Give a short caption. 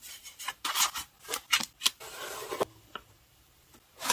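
Paper and card packaging being handled: an envelope and card rustling and sliding.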